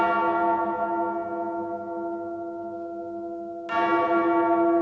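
A large bell struck twice, once at the start and again about four seconds later, each strike ringing out with several steady tones and slowly fading.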